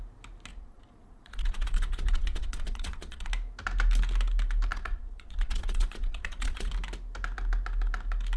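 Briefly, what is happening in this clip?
Fast typing on a computer keyboard.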